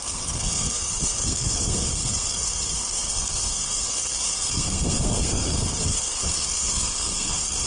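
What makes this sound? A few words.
flare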